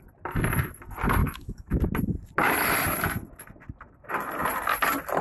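An anchor chain being hauled in by hand over a boat's bow, rattling and clanking against the hull in several rough bursts as each length is pulled up.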